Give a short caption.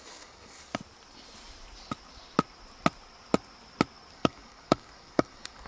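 A wooden stake being pounded into the ground with a wooden club.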